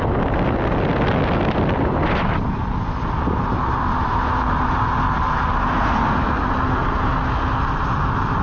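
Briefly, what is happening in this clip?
Wind buffeting the microphone of a camera on a moving bicycle, over steady road noise.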